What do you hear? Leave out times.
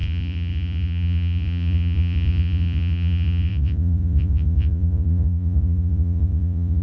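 Alisport Yuma ultralight's engine and propeller running steadily, heard inside the cockpit.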